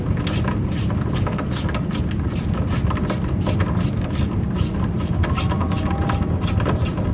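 Small irregular clicks and rubbing from a hand tool working a fastener loose on a motorcycle, several clicks a second, over a low steady background hum.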